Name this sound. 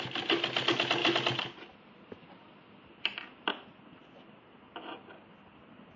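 sewing machine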